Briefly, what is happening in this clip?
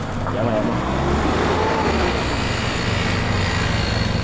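A motor vehicle passing.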